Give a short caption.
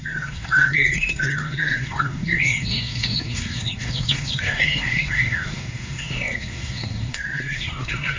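Small birds chirping.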